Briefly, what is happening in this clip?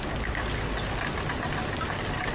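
Light rain falling on a tiled roof: a steady hiss with many scattered sharp drip ticks.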